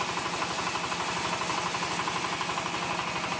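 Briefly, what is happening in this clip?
Stationary diesel engine chugging steadily as it drives a belt-driven maize crusher that is grinding maize.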